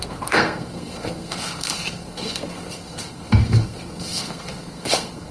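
Near quiet, broken by a few scattered small clicks and knocks: a sharp click about half a second in, a soft low thump about three and a half seconds in, and a fainter click near the end.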